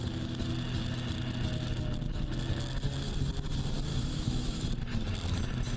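Yamaha FJR1300's inline-four engine running at a steady cruise, with wind rushing over the onboard camera.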